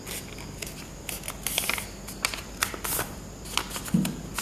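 Sheet of A4 paper being folded and creased by hand: quick rustles and sharp crinkling ticks, with louder crisp rustles about halfway through and again near the end.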